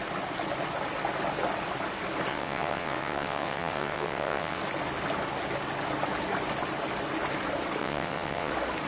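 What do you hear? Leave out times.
Small rocky stream running steadily, water pouring through a narrow gap between boulders into a pool.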